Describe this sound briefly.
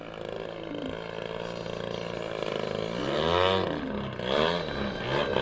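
RC model airplane's motor and propeller in flight, growing louder as it comes near.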